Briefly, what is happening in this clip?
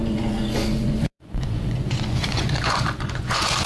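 Fading piano notes.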